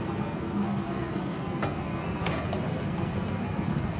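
Steady low mechanical hum of kitchen running noise. A steel ladle clinks lightly against an aluminium cooking pot a few times while stirring spinach curry, the last clink near the end.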